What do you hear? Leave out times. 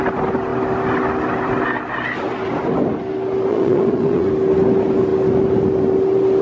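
Yamaha 150 outboard motor running at speed with a steady whine, over the rush of the boat's wake and wind on the microphone.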